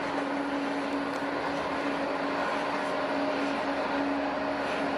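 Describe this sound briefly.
Jet airliner engines running steadily: a constant rushing noise with one strong held note beneath it and fainter higher notes, no rise or fall in level.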